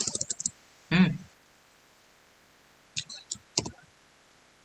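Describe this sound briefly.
Computer keyboard keys clicking.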